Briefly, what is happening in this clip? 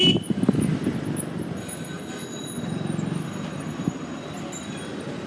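Road traffic heard from a motorbike riding slowly in dense traffic beside buses: a steady engine and road rumble.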